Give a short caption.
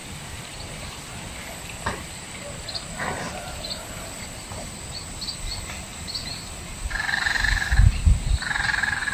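Frogs croaking in a rice paddy.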